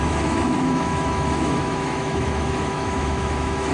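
LVD Strippit V20 CNC turret punch press running idle between punches: a steady machine hum with a constant high whine and no punching strokes.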